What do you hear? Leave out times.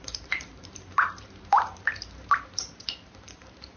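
Water dripping from a leak into water.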